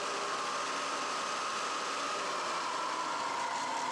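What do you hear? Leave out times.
Rockwell Delta 15-inch variable-speed drill press running with its belt guard off, its V-belt and variable-pitch pulley drive whining. The whine rises in pitch as the speed crank is turned up from the lowest speed.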